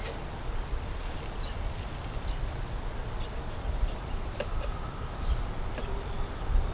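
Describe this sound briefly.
Outdoor background.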